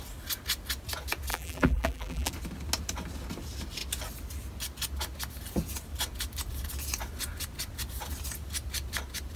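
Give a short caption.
Rapid light tapping and rubbing as a foam ink blending tool dabs on an ink pad and against the edge of a small paper label.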